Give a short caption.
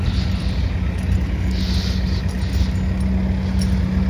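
Steady low hum of an engine running, with a continuous low rumble.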